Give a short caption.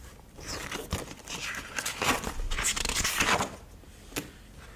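Handling of sticker sheets and paper.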